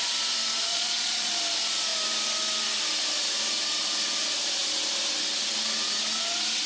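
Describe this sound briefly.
Hydraulic wall saw's diamond blade cutting reinforced concrete: a loud, steady grinding hiss with a whine that wavers up and down in pitch.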